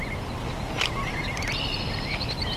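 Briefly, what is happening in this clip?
Birds singing faintly.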